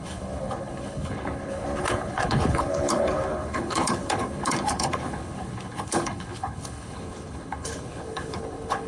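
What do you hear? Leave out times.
Steel combination wrenches clinking against each other and the belt tensioner while a serpentine belt is fitted by hand.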